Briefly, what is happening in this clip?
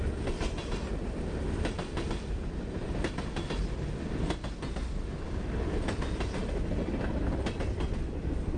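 Freight train of tank cars, boxcars and covered hoppers rolling past at close range: a steady, loud rumble with the wheels clicking over the rail joints.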